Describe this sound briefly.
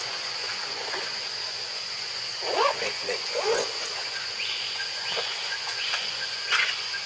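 Forest ambience dominated by a steady, high-pitched insect drone.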